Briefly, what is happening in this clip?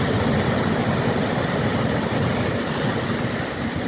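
Ocean surf breaking and washing up a sandy beach.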